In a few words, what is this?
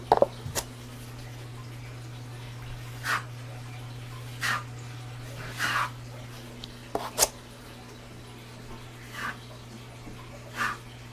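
taping knife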